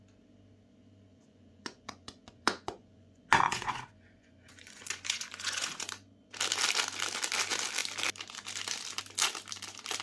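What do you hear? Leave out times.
Plastic Magnum ice cream bar wrapper being torn open and crinkled by hand.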